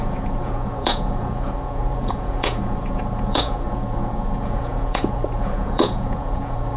Sound effects > Objects / House appliances
A sour slurper bottle opening and closing.